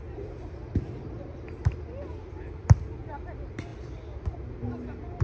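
A volleyball being struck by players' hands and arms: a series of sharp hits about one a second, the loudest about three seconds in.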